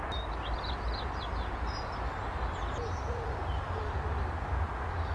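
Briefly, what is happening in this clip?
Small birds chirping in short, high, scattered phrases over a steady low rumble.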